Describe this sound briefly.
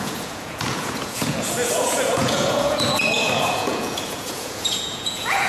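A basketball bouncing on a hard outdoor court during a game, with players' shouts and calls.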